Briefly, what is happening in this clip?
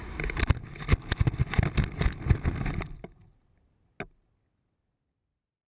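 Onboard audio of a Multiplex Cularis foam RC sailplane touching down: air rushing past.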